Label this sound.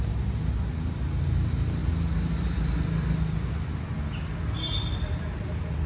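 vehicle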